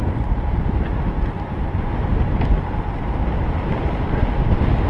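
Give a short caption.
Wind rushing over the microphone of a camera on a moving road bike.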